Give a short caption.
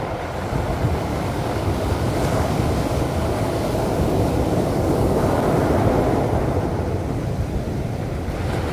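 High-tide sea waves breaking and washing up over a pebble beach.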